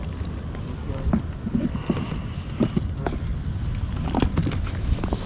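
Steady low wind rumble on the microphone, with irregular clicks and knocks from a fishing rod and spinning reel and a small bluegill being handled. The loudest is a sharp click about four and a half seconds in.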